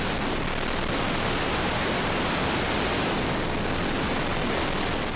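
Loud steady hiss of static with no tone in it, spread evenly from low to very high pitch, cutting off abruptly at the end: the noise of an analog FPV video receiver's audio channel.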